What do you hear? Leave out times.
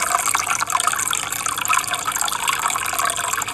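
Steady, unbroken rush of flowing, splashing water, bright and hissy with little deep rumble.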